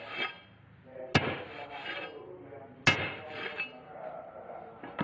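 Sharp metal clanks as a round steel tamping plate is struck down onto a manual paving-block mould packed with sand-cement mix, two loud hits about a second and a half apart with a ringing after each, then a lighter knock near the end.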